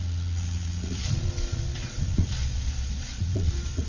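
Shrimp sizzling in a stainless steel frying pan, with a spoon stirring them and scraping and knocking against the pan from about a second in.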